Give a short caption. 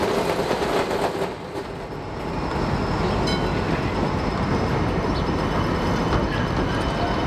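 Electric street trams rolling through a busy intersection over a steady rumble of street traffic.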